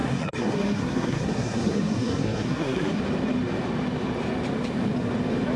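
Vintage railway passenger coaches rolling slowly past: a steady rumble of steel wheels on the rails with a low hum. There is a very brief dropout in the sound just under half a second in.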